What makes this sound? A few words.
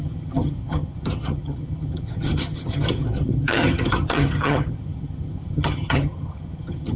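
file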